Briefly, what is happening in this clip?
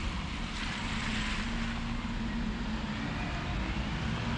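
Road traffic passing on a wet street in the rain.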